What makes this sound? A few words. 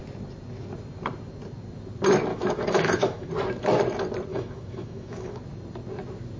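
auger assembly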